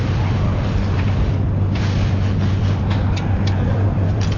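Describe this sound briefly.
Steady low machine hum, unbroken throughout, with a few brief noisy scrapes and rustles.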